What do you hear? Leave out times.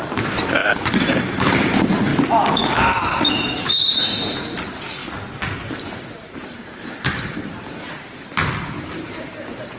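A basketball bouncing on a hardwood gym floor again and again, with voices and short high squeaks echoing in a large gym.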